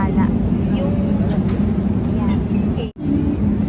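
Outdoor city street ambience: a steady low hum of traffic or an idling vehicle, with faint passing voices. It cuts out abruptly for a split second about three seconds in.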